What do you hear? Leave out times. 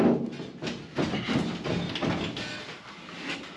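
Large sheet-steel trunk floor pan with wheel tubs attached knocking, clanking and scraping against the car body as it is forced down into a tight fit. Irregular sharp metal knocks ring out over the rubbing, several of them loud.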